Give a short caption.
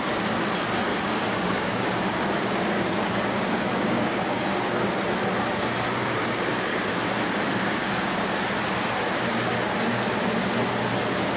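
O-gauge three-rail model freight trains rolling past close by.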